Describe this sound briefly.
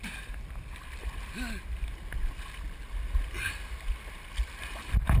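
Shallow sea water sloshing and splashing against a waterproof action camera held at the surface, with heavy thumps as small waves wash over the housing.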